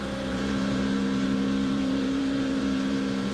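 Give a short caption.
Syil X7 CNC mill cutting a 1/2-13 internal thread in 1018 steel with a half-inch four-flute Harvey Tool thread mill, flood coolant spraying.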